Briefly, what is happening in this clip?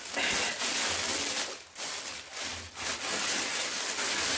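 Black plastic courier bag rustling and crinkling as it is handled, untied and pulled open by hand.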